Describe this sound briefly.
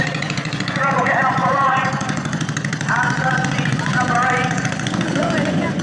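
Racing ride-on lawn mower engines running with a fast, buzzing beat as the mowers pass, over people talking.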